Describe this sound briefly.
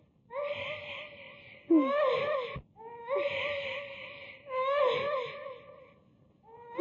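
A woman crying: high-pitched, wavering sobbing wails in about seven short bursts with pauses between them.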